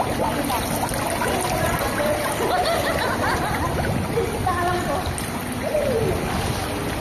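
Swimming-pool water sloshing and splashing close to the microphone as people wade through it, with faint voices now and then.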